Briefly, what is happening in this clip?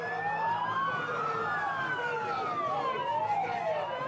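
Two police car sirens wailing, each sweeping slowly up and down in pitch, out of step with each other so their rises and falls cross.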